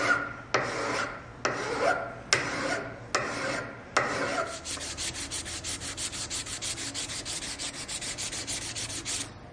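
A flat metal file rasping across a bronze screw head set in a bronze rudder pintle, six slow strokes, trimming the head flush. About halfway through it changes to rapid back-and-forth strokes of abrasive cloth pulled shoe-shine fashion over the fitting, about eight a second, stopping shortly before the end.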